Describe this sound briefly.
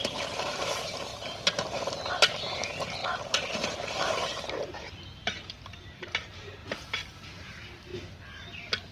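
Metal spatula stirring chicken curry in a metal pot, with irregular clicks and knocks of the spatula against the pot.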